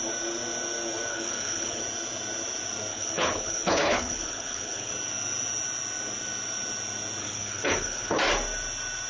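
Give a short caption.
A motorcycle lift table being lowered.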